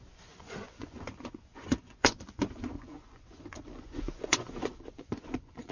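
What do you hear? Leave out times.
Handling of a clear plastic craft storage box: irregular sharp plastic clicks and soft knocks, with light rustling between them.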